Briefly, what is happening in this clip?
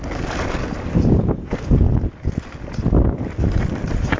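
Wind noise on a rider-mounted camera's microphone and the rumble of a mountain bike riding fast down a dirt trail.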